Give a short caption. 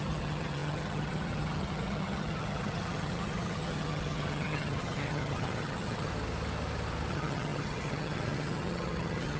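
Almond harvest machinery running steadily: a Flory pickup machine's engine and conveyor running loud while it unloads nuts into a nut cart.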